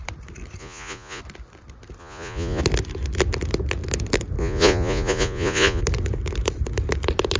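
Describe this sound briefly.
Wood fire crackling and popping in a small brick stove, with irregular sharp clicks.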